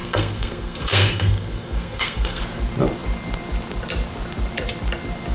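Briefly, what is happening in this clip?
Double-sided grip tape being pulled off its roll and handled for a golf shaft.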